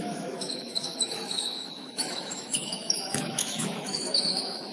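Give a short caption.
Basketball shoes squeaking on the court floor in short, high squeals during play, with the ball bouncing a few times.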